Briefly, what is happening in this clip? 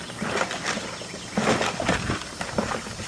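Plastic toy lawn mower pushed back and forth through a mud puddle, making irregular clattering knocks and wet splashes over the steady hiss of a lawn sprinkler.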